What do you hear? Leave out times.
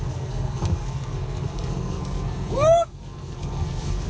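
Steady low rumble of road and engine noise inside a car driving on a highway.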